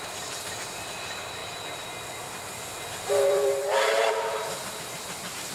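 A train running past with a steady rumble. About three seconds in, a locomotive sounds a multi-note chime horn, starting abruptly, swelling again half a second later and dying away after about a second and a half.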